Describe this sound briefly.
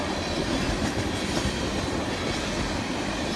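A freight train of empty ethanol tank cars rolling past close by, its steel wheels clattering steadily over the rails.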